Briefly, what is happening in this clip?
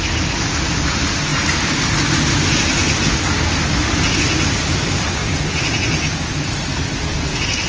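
Steady rain falling on a wet street, with traffic in the background.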